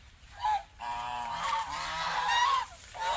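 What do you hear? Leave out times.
Flock of domestic geese honking.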